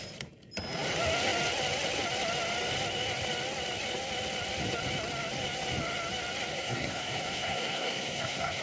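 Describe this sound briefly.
Traxxas TRX-4 RC crawler's electric motor and gear drivetrain whining steadily as it drives, the pitch wavering with speed.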